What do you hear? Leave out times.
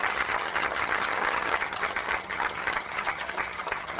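An audience applauding.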